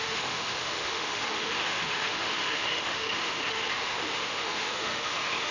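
Ground meat sizzling in a frying pan on the stove: a steady frying hiss with a few faint pops.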